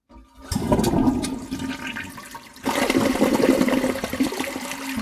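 Water rushing and gurgling in two stretches, the second carrying a steady low tone, cutting off abruptly just before the end.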